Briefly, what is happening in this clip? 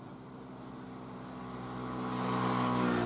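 Hino container truck's diesel engine running loud as it climbs a steep grade.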